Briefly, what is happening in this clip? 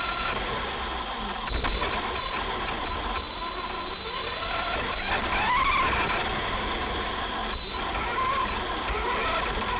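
Arrma Big Rock V3 RC monster truck heard from its own onboard camera: the electric motor and drivetrain whine rises and falls in pitch as the throttle is worked, over a steady rush of tyre and road noise.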